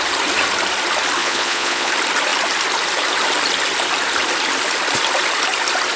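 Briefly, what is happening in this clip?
Small forest brook babbling steadily over stones, with a few faint knocks here and there.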